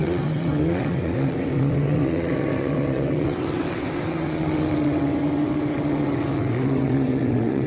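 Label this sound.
pickup truck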